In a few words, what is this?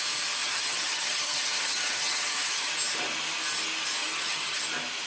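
welder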